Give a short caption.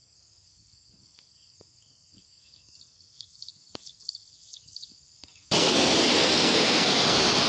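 A faint steady high-pitched drone with a few soft clicks.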